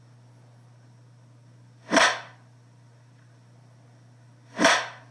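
A rattan cane striking bare skin twice in a caning, the strokes sharp and brief and about two and a half seconds apart.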